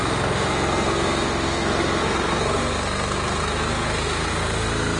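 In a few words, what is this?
sawmill engine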